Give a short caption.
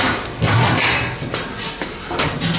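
Red metal wall cabinet doors being opened by hand: a run of clicks, knocks and rattles from the doors, handles and latches.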